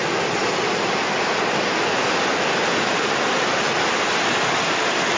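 Ocean surf breaking on the shore: a steady, even wash of noise.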